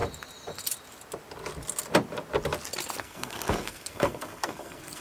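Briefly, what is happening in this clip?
Keys jangling and clicking at the rear door lock of a Ford van, with irregular knocks and clicks as the door is unlocked and swung open.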